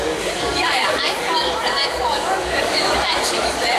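Several people talking over one another: chatter of a crowd of reporters in an indoor hall.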